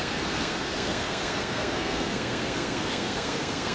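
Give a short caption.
Storm wind and heavy surf from approaching Hurricane Dorian: a steady roar of breaking waves and gusting wind, with wind buffeting the microphone.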